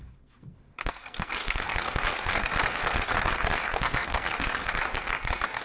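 Audience applauding, breaking out about half a second in, with some single claps close by standing out over the rest.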